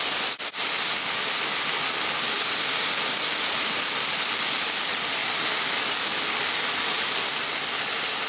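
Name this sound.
frying food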